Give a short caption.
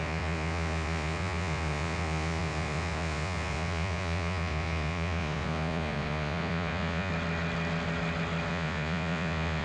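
Miniplane Top 80 paramotor, a small single-cylinder two-stroke engine turning a propeller, running steadily at cruise power, its pitch shifting slightly a few times.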